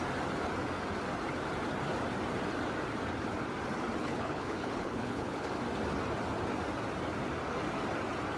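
Muddy floodwater rushing through a street: a steady, even rushing noise with no letup.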